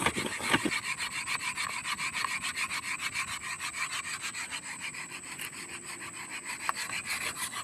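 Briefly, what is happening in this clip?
Wood rubbed rapidly back and forth across another piece of wood, a fast rasping stroke after stroke.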